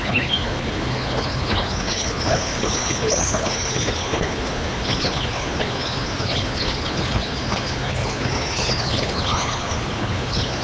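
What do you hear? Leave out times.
Songbirds chirping and singing, with many quick high chirps repeating throughout.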